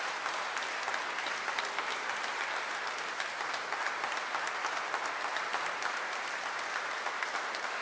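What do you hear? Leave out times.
Audience applauding.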